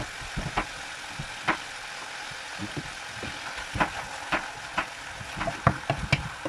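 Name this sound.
frying meat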